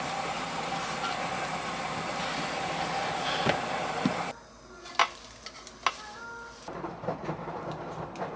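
A steady hiss with a couple of knocks of a knife on a wooden cutting board as cherry tomatoes are sliced. From about four and a half seconds in it goes quieter, with light clicks and rustles of tongs setting chicken pieces onto lettuce.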